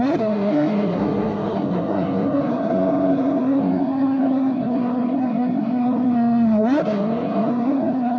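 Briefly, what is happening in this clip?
Porsche 992 GT3's naturally aspirated flat-six running through a Valvetronic Designs valved stainless exhaust with 200-cell headers, heard while driving. Revs climb slowly.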